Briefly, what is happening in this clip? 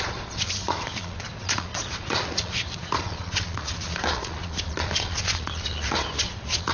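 Tennis rally on a hard court.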